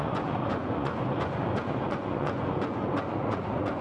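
Powwow big drum struck in unison by a circle of drummers, a steady even beat of about four strikes a second, echoing in a large stone hall.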